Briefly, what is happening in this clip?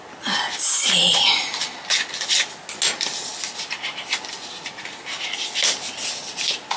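Packaging of an eyeshadow palette being opened by hand.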